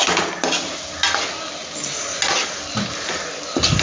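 Metal spatula scraping and knocking against an aluminium kadai, about six strokes, as spiced goat lung pieces are stirred over a steady sizzle of frying.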